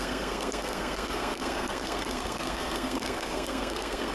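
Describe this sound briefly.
Model railway freight train of open wagons rolling past on the track: a steady rolling noise of small wheels on the rails, with scattered sharp clicks.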